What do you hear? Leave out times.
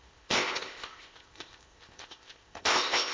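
Hammer blows smashing the glass front of an IBM CRT monitor.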